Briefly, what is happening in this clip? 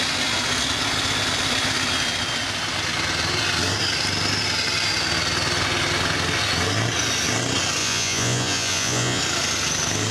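Diesel truck engine running steadily at idle.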